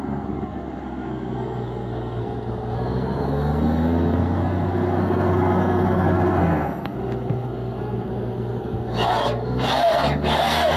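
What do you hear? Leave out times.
Truck-mounted borewell drilling rig running, its engine rising and falling in pitch several times as the rig is worked. Short hisses of air break in.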